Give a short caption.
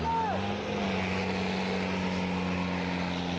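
Mahindra tractor diesel engines running hard under heavy load in a tractor tug-of-war.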